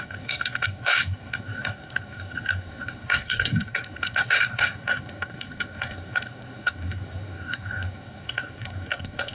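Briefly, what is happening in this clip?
A small plastic toy train truck and its parts being handled and taken apart with a small screwdriver: scattered clicks, taps and light clatters of plastic and small metal pieces, with a few louder clatters.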